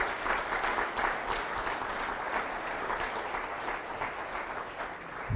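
Audience applauding, the clapping thinning out toward the end, with a low thump near the end.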